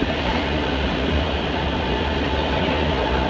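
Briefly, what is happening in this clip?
Hankyu 7000-series electric train running at speed, heard from inside the carriage: a steady rumble of wheels and running gear with a thin steady whine above it.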